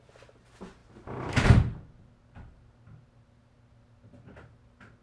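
A single loud thud about one and a half seconds in, then a few light knocks and clicks: someone moving about the workshop to fetch a piece of wood.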